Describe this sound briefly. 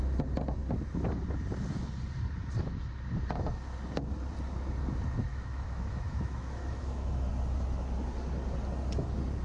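Heavy-truck diesel engines running with a steady low rumble, a faint steady whine above it, and scattered short knocks.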